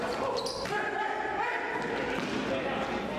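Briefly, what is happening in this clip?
Basketball game sounds echoing in a large gym: a ball bouncing on the court, with indistinct voices of players calling out.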